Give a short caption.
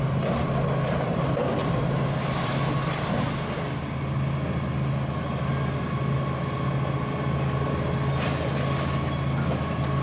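Hitachi demolition excavator's diesel engine running steadily, with a few scattered knocks of debris.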